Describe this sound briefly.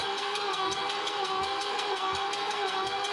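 Starter motor cranking the engine over with the spark plugs out for a compression test on cylinder three.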